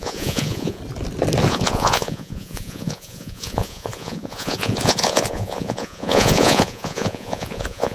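Leaves and plant stems rustling and brushing against the phone as it is pushed through the foliage, in irregular bursts, loudest about six and a half seconds in.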